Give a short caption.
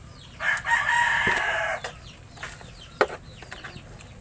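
Chickens clucking.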